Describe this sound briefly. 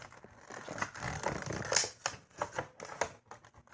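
Crinkling, scratching and clicking of a clear plastic toy package being handled and worked open by hand close to the microphone, in irregular bursts.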